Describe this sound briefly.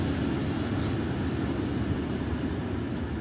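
Freight train of covered hopper wagons rolling away on the rails, the steady rumble of its wheels fading evenly as it recedes.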